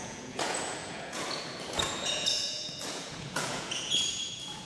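Badminton rally: four sharp racket hits on the shuttlecock, about one every second and a half, each followed by a brief echo, with sneakers squeaking in short high chirps on the gym floor between them.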